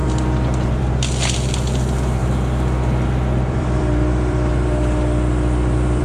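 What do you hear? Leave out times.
Kubota KX057-4 mini excavator's diesel engine running steadily under hydraulic load.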